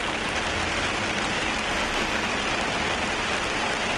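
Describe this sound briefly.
Steady hiss of a car driving in the rain, heard from inside the cabin: tyres on wet asphalt and rain on the car.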